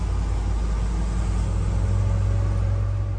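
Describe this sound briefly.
Loaded cargo truck's engine running under way with road noise, a steady low drone whose pitch slowly rises and falls.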